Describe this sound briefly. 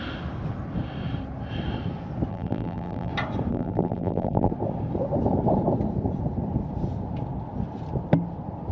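Steady scuffing and rubbing as a hand and arm work in the tight gap between a truck's frame and exhaust pipe, threading in an oxygen sensor, with a couple of sharp metal clicks.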